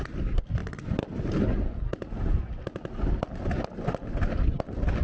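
Gunfire from reenactors' weapons firing blanks: many sharp, irregular shots, several a second, some in quick runs.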